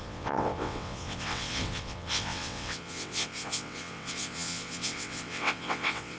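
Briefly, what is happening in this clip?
Kitchen knife slicing tomatoes on a wooden cutting board: irregular sharp knocks of the blade against the board, with quieter handling in between.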